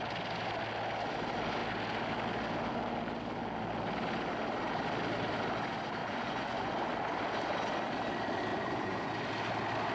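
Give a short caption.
Mi-24 assault helicopter's twin turbine engines and main rotor running loud and steady as it flies low.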